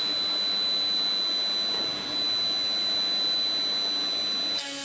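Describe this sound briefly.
Routech Oikos CNC beam-processing center running and machining a timber beam: a steady high machine whine mixed with sawing noise.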